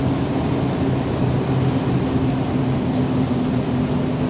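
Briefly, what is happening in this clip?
A heavy truck's engine droning steadily under road and tyre noise, heard inside the cab while cruising.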